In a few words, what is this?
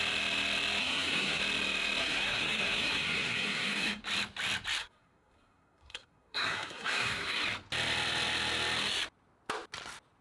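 jigsaw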